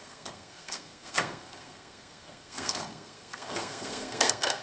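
Metal clicks and knocks from a blade module in an SGI Altix 4700 chassis, the loudest about one and a half seconds in, then scraping and sliding in the second half as the I/O board is pulled out along its housing, with another click near the end.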